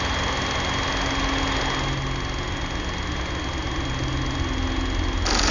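Vintage reel-to-reel film projector running with a steady mechanical whirr and rattle. Near the end it suddenly gets louder and brighter.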